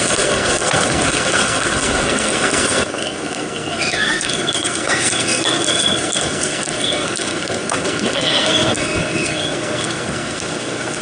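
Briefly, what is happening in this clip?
Domestic goats browsing in dry twigs and leaves: rustling with a few sharp snaps, and goat bleats now and then.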